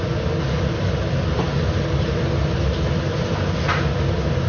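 Steady low rumble with a faint hum, and a small clink about four seconds in.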